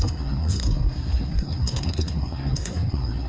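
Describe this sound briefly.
Crickets chirping: a steady high shrill with quick chirps pulsing over it, above a low rumble.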